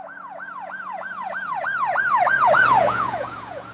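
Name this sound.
siren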